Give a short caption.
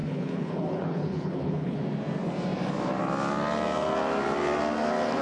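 A pack of racing superbikes accelerating away from a corner.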